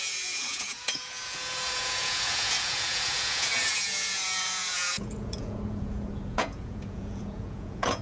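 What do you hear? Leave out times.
Angle grinder with a cut-off disc cutting through square metal tube.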